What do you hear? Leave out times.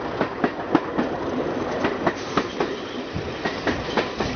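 Class 37 diesel locomotive's English Electric V12 engine working hard under power, heard from an open carriage window, with the coach wheels clicking over rail joints.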